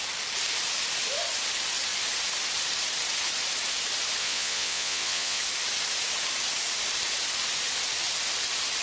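An 80 m waterfall falling, a steady, even rush of water.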